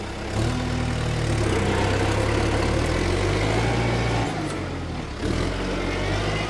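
Kubota tractor's diesel engine running hard while ploughing. It picks up about half a second in, eases off briefly around the middle, then pulls again.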